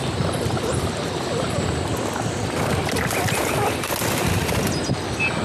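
Pigeons' wings flapping in a short flurry about halfway through, over a steady outdoor background hiss.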